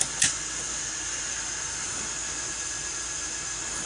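A patch cable's 3.5 mm plug clicking into a Eurorack module jack: a faint click, then one sharp click just after, followed by faint room tone.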